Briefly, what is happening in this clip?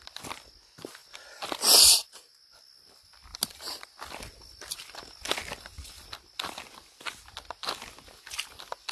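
Footsteps of one person walking at a steady pace on a wet, stony dirt track, each step a short scuff or crunch of gravel and mud.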